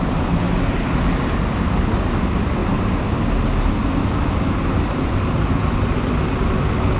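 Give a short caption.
Paris Métro train running.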